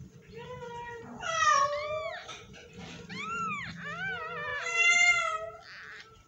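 Newborn Persian kittens mewing: a run of high, wavering mews, with the loudest about one and a half seconds in and again near five seconds.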